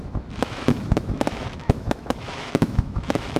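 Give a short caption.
Rapid-fire fireworks barrage (starmine): a dense string of launch reports and shell bursts.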